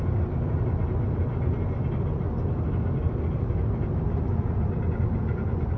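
Steady low rumble of a Boeing 777-300 airliner in cruise, engine and airflow noise heard inside a cramped aircraft lavatory.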